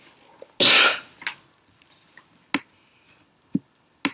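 A single short cough about half a second in, followed by a few sharp clicks and soft taps.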